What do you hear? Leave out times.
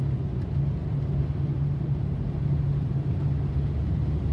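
Car driving through deep floodwater, heard from inside the cabin: a steady low engine and road rumble mixed with the wash of water against the vehicle.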